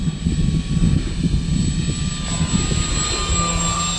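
Electric motor and propeller of a SIG Four Star 20EP RC plane whining as it flies low past, a thin high tone that rises slightly near the end, with wind rumbling on the microphone.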